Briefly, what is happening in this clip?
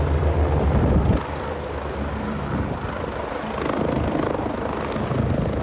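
AgustaWestland A109 twin-engine helicopter descending and hovering low to land, its rotor and turbines running steadily.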